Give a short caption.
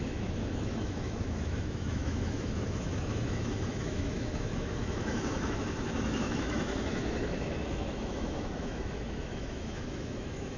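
Double-stack container freight train passing close by: the steady noise of its steel wheels running on the rails.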